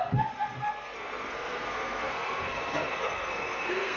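A woman's short laugh, then a steady rushing noise that begins about a second in and builds slightly.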